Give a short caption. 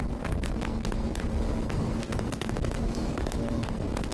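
BMW G 310 GS's single-cylinder engine accelerating through the gears.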